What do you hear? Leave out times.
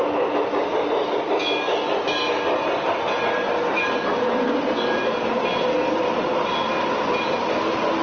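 Garden-scale model trains running on a large exhibition layout: a steady rumble and clatter of wheels on track over general hall noise.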